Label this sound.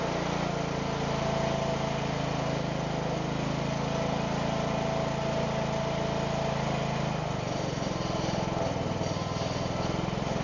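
lawn mower engine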